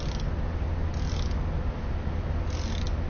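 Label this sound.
ratchet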